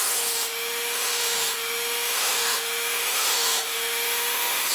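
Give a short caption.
Handheld angle grinder with a sanding disc running with a steady whine while it grinds a leaf-spring steel cleaver blade.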